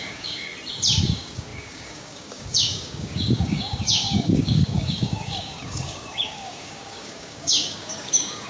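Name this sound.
bird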